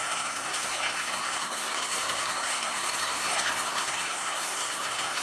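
Steady mechanical grinding and running noise from a winch pulling a car stuck in a mud hole.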